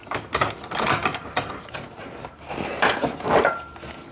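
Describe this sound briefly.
Metal equipment clanking and rattling as it is handled: several separate metallic clatters.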